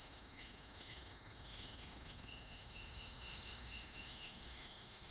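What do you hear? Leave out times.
A cicada shrilling loudly.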